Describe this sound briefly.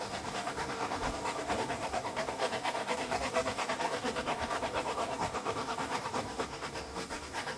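Handheld butane torch burning steadily as it is passed over wet epoxy resin, popping surface bubbles and warming the resin so it self-levels.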